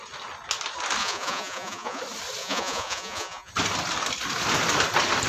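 Rustling and rubbing of a quilted mattress's fabric cover as the mattress is lifted and leaned against a wall, a continuous scratchy noise with a brief pause about three and a half seconds in.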